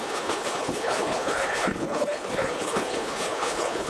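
Vintage railway carriage running along the track, heard from inside the carriage: a steady rolling rumble with the wheels clicking over the rail joints.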